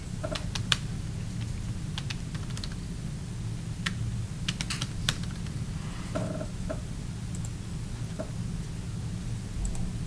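Computer keyboard keys tapped in short irregular bursts as numbers are entered, over a low steady hum.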